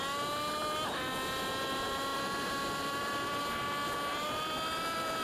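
A small motor's high, steady whine over a rushing noise, its pitch rising at the start and then shifting in small steps twice.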